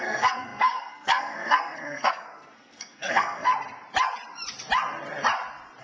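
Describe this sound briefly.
Dogs barking many times in quick runs of short, sharp barks during rough play.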